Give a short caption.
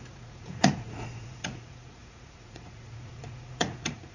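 Scattered sharp clicks and taps as copper wire is twisted by hand and knocks against a wooden bowl, over a steady low hum.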